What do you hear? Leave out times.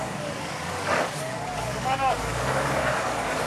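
Jeep Wrangler engine revving in low gear as it crawls over tires and sand mounds, the revs rising and falling repeatedly as the driver works the throttle, with people talking over it.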